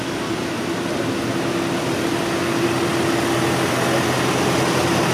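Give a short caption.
Steady rushing noise with a faint low engine hum, slowly growing louder, as of a distant motor vehicle approaching.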